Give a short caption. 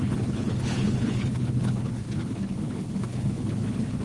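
Engine and tyre noise of a vehicle driving slowly on a dirt road, heard from inside the cab as a steady low drone.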